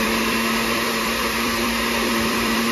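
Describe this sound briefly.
Countertop electric blender running.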